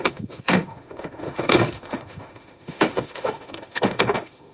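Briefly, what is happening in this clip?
A series of sharp plastic clicks and knocks as hands handle a Ford Fiesta's front-end plastic trim panel and headlight housing.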